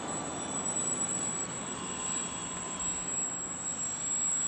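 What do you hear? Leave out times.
Flatout Cap580 radio-controlled model plane in flight, its motor and propeller droning and whining, the pitch and loudness rising and falling as it throttles and passes.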